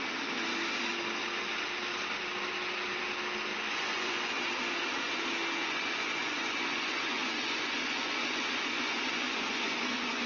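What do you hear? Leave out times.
Stand-mounted electric diamond core drill running steadily with a whine as its core bit bores into a concrete floor.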